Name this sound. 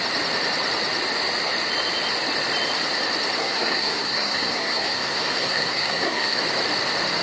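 insects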